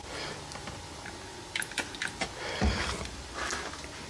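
Light handling noise: a few scattered short clicks and one dull thump a little before three seconds in, over low room noise.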